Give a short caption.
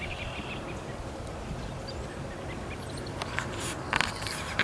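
Outdoor ambience over a grass field.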